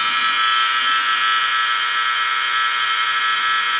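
BaByliss Boost FX (Boost+) cordless hair trimmer running at full speed, about 7,200 rpm, with a steady, even hum.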